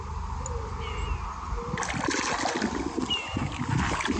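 A hooked mirror carp of over 20 lb splashing and thrashing at the water's surface as it is played in to the landing net. It is quiet at first, and the splashing starts about halfway through, in irregular, louder surges.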